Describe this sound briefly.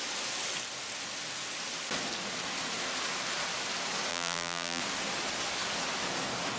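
Heavy rain falling steadily in a downpour.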